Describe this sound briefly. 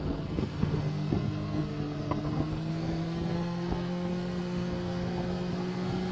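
Sport motorcycle engine heard from on board at speed, with wind rushing past.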